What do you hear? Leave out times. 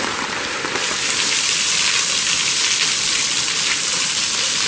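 Small waterfalls.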